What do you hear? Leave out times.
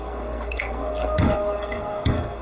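Eating sounds: chicken kabsa rice and chicken being chewed and picked up by hand from a plate, with irregular short clicks and squishes, over a steady low hum.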